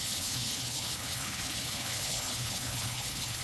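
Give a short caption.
Top blade (flat iron) beef steak and garlic sizzling steadily in a frying pan.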